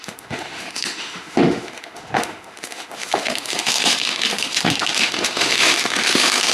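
Cellophane shrink-wrap being picked at and peeled off a DVD case by hand: scattered crackles and ticks at first, then denser, louder crinkling from about halfway through.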